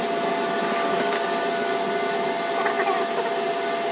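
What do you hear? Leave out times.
Small electric fan running with a steady hum, with a few faint clicks of parts being handled.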